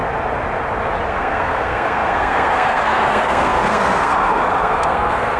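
Steady urban traffic hum, with a vehicle passing that swells to a peak about three and a half seconds in and then fades.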